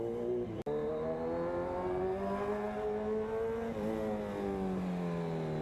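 Kawasaki superbike's inline-four engine pulling under throttle, its pitch climbing steadily for about four seconds and then falling away as the throttle eases. The sound cuts out for an instant about half a second in.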